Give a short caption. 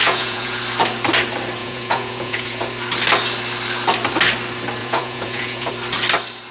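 Automatic needle bearing assembly machine cycling: a steady hum with sharp metallic clacks and clicks as the loader, nest and needle-insert unit move.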